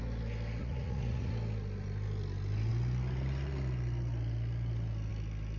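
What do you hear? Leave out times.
Flat-fender Jeep engine running at low revs, the revs rising and falling.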